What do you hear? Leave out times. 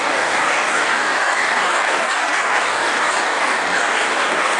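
A large crowd applauding steadily, a dense unbroken clapping that keeps up without letup.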